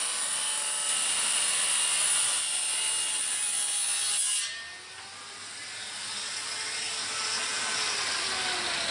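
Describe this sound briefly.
Power saw cutting through the wood bottom panel of a sectional garage door, trimming it along a line scribed to the floor so the door will sit down over the gaps. It runs steadily.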